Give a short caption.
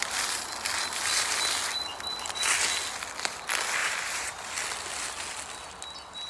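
Footsteps rustling and crunching through grass and dry leaves in irregular surges, as someone creeps up close.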